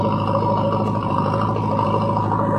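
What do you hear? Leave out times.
Diesel engine of a JCB 3DX backhoe loader running steadily at working revs while the backhoe arm is worked, with a steady whine over the engine drone.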